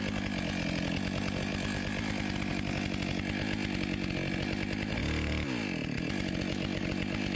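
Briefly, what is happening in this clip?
Stihl chainsaw running at high revs, cutting into a massive maple log.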